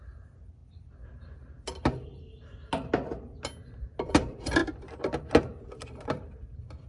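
A quick, irregular run of sharp clicks and knocks, starting about one and a half seconds in and lasting about four seconds, as a replacement dual run capacitor and its wire connectors are handled and fitted inside the metal control compartment of an air-conditioner condenser unit.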